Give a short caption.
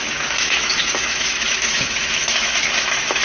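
Chickpea and potato patties shallow-frying in hot oil in a nonstick pan.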